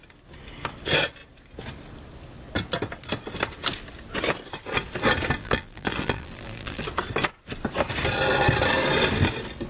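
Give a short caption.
Metal hand tools clinking, knocking and scraping against concrete roof tiles during tile removal: a busy run of sharp clicks and knocks.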